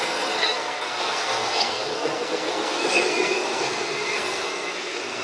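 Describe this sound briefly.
Radio-controlled scale construction machines and trucks running: a steady mix of whining electric motors and gearboxes.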